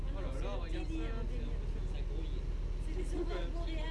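Loud steady low rumble of a ship under way at sea, with indistinct voices talking over it.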